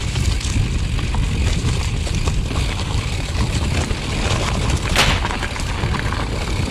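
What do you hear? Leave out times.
Mountain bike ridden over a rough dirt trail: wind buffeting the microphone with tyre crunch and scattered clicks and rattles.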